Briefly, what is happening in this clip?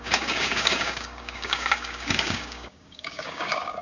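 A few clicks as a capsule is loaded.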